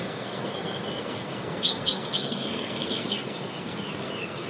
very calm place. actually the sound level was about 32-35 dB in the evening. now it is a little bit noisier, distant traffic and planes from Bilunda airport...
Danmark, 3 April 2022, 08:10